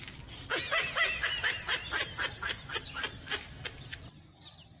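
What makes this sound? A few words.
laughter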